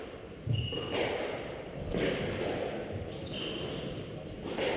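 Squash rally: sharp cracks of the ball off rackets and walls, three loud hits about every two seconds, with short high squeaks of court shoes on the wooden floor between them.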